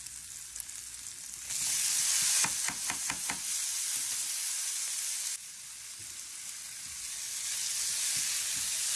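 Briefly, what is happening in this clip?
Diced tomatoes, green peppers, onion and sausage sizzling in a nonstick frying pan as they are stirred with a spatula, with a few sharp knocks of the utensil on the pan along the way.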